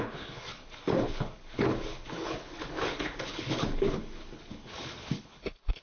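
Plastic clunks and rustling as a dust bag is put back into a portable dust extractor and its housing pressed shut. Four sharper knocks stand out among the rubbing, and the sound stops abruptly about a second before the end.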